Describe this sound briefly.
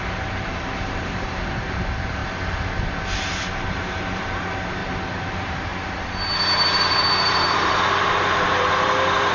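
NS class 6400 diesel-electric shunting locomotive idling with a steady low hum and fixed humming tones.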